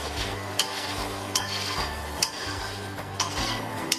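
Spatula stirring paneer curry with whisked yogurt in a kadai, scraping the pan about once a second over a steady low sizzle from the gravy on low flame.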